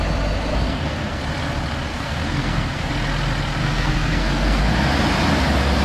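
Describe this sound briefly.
Engines of a pickup truck and a bus running hard in deep mud, the bus's wheels spinning.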